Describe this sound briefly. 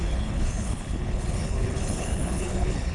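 Covered hopper cars of a freight train rolling through a sharp curve. Their wheels squeal with several high-pitched whines that come and go and change pitch, over a heavy low rumble of the wheels on the rails. The squeal comes from the wheel flanges grinding against the rail in the tight curve.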